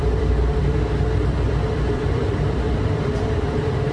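Cabin sound of O'Hare's Airport Transit System people-mover train in motion: a steady low running rumble with a constant motor hum.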